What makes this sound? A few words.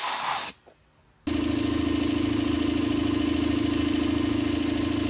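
sandblaster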